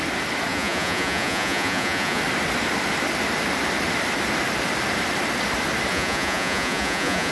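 Steady rush of a mountain stream and waterfall pouring over rocks, even and unbroken.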